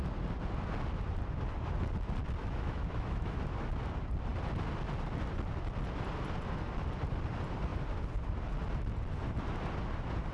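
Strong wind, sustained at about 40 mph, buffeting the microphone in a ground blizzard: loud, continuous rumbling wind noise.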